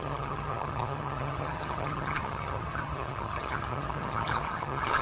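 Steady wind on the microphone over shallow lapping water, with a few faint clicks toward the end as an oyster knife works against the shells of an oyster-covered wreck.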